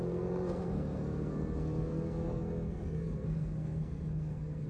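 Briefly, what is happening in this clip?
Car engine heard from inside the cabin while driving, pulling under acceleration.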